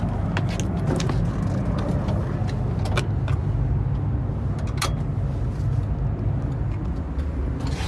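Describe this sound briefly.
Tiger TIG50 baggage tractor's propane (LP) engine running steadily at idle, heard from the cab. Over it come clicks and a key jangling at the dash key switch.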